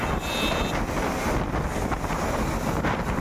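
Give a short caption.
Airbus H145-type helicopter (shrouded fenestron tail rotor) flying overhead and climbing away after take-off: a loud, steady rotor and turbine noise with wind buffeting the microphone.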